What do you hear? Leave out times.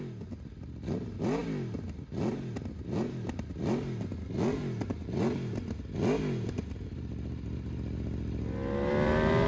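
Aprilia Tuono V4 1100 Factory's V4 engine through an SC Project SC1-R exhaust, idling steadily.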